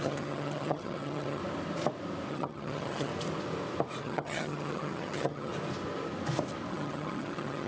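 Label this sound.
knife chopping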